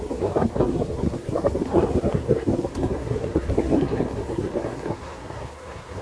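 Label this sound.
wind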